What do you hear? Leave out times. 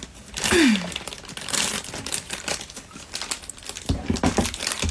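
Crinkling and rustling of a snack wrapper being handled while someone eats.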